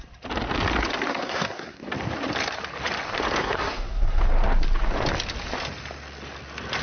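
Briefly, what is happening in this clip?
Mountain bike riding a dirt track: tyres crunching over packed dirt with many small clicks and rattles.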